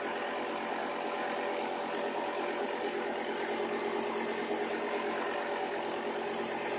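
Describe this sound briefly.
Jigsaw mounted under a homemade plywood table, running steadily as its blade saws a curve in plywood.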